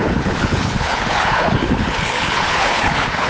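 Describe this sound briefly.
Loud wind noise buffeting the microphone as a pack of road racing bicycles passes close by.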